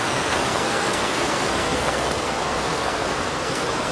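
Shallow mountain stream rushing over rocks: a steady, even hiss with a crackling, static-like quality.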